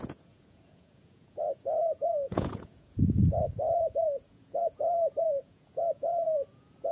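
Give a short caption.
Spotted dove cooing.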